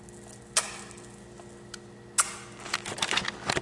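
A sharp click about three quarters of a second in and another about two and a half seconds in, then a quick run of clicks and taps in the last second. A steady low hum runs underneath.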